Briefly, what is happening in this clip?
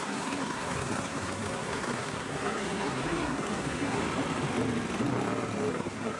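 Vintage motorcycle engines running and revving as several bikes and a scooter ride past one after another, the pitch rising and falling as they go by.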